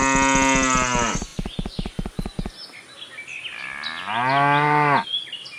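A cow mooing twice: a long moo that breaks off into a quick run of pulsing grunts, then a second moo rising in pitch about three and a half seconds in. Faint bird chirps sound between the two moos.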